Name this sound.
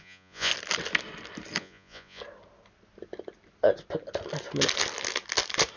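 plastic packaging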